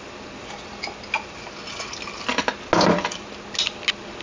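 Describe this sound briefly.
A glass of iced tea over ice being handled: a rustling scrape as it is lifted off the counter.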